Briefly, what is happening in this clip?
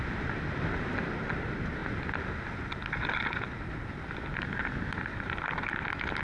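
Skis sliding and scraping over packed, tracked snow with wind rushing over the moving microphone, with scattered sharp clicks and scrapes.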